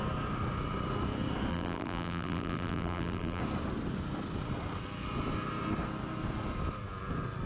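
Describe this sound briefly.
Off-road motorcycle engine running while being ridden, its pitch rising and falling with the throttle.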